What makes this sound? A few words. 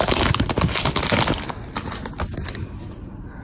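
card pack wrapper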